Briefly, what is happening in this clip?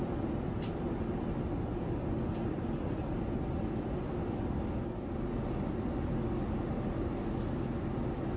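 Steady cabin noise of an Airbus A380 airliner in cruise.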